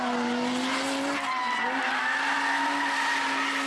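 Audi Quattro rally car's turbocharged five-cylinder engine held at high revs as the car slides sideways through a bend. The note dips briefly about one and a half seconds in, then climbs back and holds.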